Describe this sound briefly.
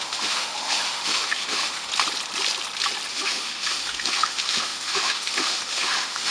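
Well water gushing steadily from an outlet pipe and splashing, as a Leonberger dog drinks, lapping and biting at the stream.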